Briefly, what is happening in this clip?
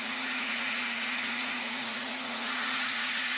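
Hot air rework station blowing.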